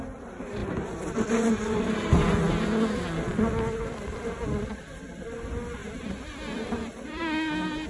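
Honey bee colony buzzing inside a wooden Japanese-style box hive, with single bees droning close past the microphone. A low bump about two seconds in; near the end one bee holds a loud, steady buzz right at the microphone.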